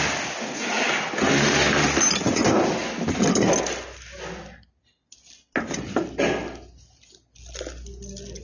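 Metal hand tools clinking and jangling as they are handled and taken from a worker's tool pouch, with rustling and a few sharp clicks.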